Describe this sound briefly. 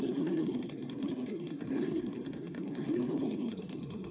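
Simulated engine sound from a WonVon engine sound simulator, played through a speaker in a Redcat Gen8 V2 RC crawler. It revs up and down over and over with the throttle.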